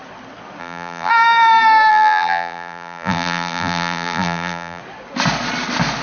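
A long, drawn-out shouted parade-ground word of command, then a bass drum beating steadily at marching pace, a little under two beats a second, to start the march past.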